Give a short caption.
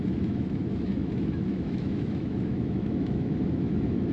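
Boeing 787-9 cabin noise during takeoff and climb-out: the steady low rumble of jet engines and airflow.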